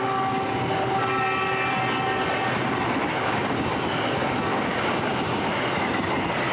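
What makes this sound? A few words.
train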